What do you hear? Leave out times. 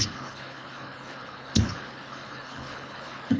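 A few sharp clicks.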